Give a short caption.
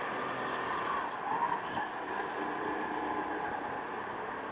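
Go-kart engine heard from an onboard camera, its pitch rising and falling again and again as it revs up and drops back.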